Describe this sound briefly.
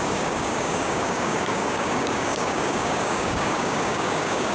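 Steady, even rush of sea surf mixed with wind on the beach.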